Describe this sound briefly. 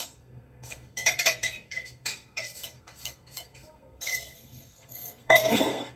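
Stainless steel kitchen vessels and lids clinking and knocking against each other as they are handled, in scattered separate knocks.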